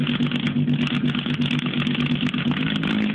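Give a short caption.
Bass notes played loud through a subwoofer speaker that distorts heavily, so the shifting bass line comes out as a harsh, engine-like buzz: a bad-sounding bass speaker.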